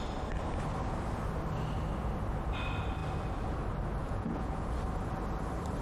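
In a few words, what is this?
workshop ambience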